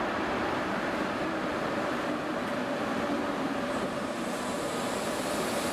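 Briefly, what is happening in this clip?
ČD class 151 electric locomotive hauling a passenger train slowly along the platform.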